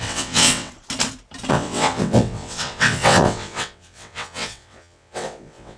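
Craft supplies rummaged on a desk while searching for a rubber stamp: a quick run of clicks, taps and rustles as things are picked up and moved, dying down to a few faint taps in the last two seconds.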